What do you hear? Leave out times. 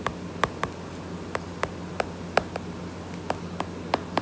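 Stylus tip tapping and clicking on a tablet's glass screen during handwriting.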